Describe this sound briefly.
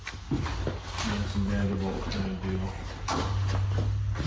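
Indistinct, low-level male talk in a small workshop room.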